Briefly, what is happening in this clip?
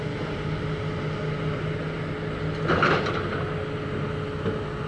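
Komatsu PC350 hydraulic excavator's diesel engine running steadily as it works the brick rubble, with a few scattered clanks and knocks of debris.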